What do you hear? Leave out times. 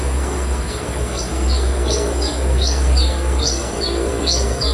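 Brown-throated sunbird (kolibri kelapa) singing.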